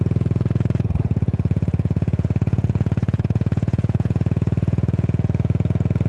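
Yamaha SR400's air-cooled single-cylinder engine running through a Goods tapered-cone slip-on muffler: a steady, even beat of exhaust pulses at constant engine speed, with a slight change in tone about half a second in.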